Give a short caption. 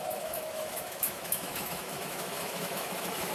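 Electric model trains running on the layout's track: a steady hum of the motors and wheels.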